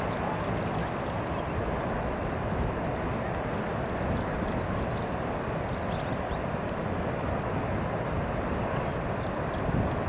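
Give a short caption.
Steady rushing outdoor noise, mostly wind on the microphone, with faint high bird chirps scattered throughout.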